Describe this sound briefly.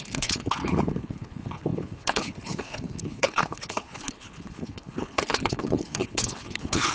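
Brass clock bezels and their glasses clinking and knocking against each other as they are handled, in irregular clicks and rattles over a low background rumble.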